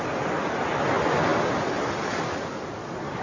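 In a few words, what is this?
wind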